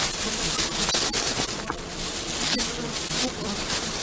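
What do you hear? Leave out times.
Rustling and crackling of fireweed leaves and stems as they are picked by hand and dropped into a bag, with insects buzzing around.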